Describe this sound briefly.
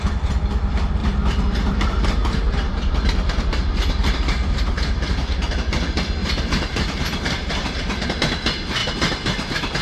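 TEP70 passenger diesel locomotive, with its V16 diesel engine, pulling a train away under power, its rumble growing louder as it approaches and passes.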